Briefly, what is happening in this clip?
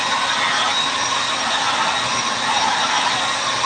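Handheld hair dryer running on its high setting: a steady rush of air with a motor whine, swelling and fading slightly as it is swept over the paper.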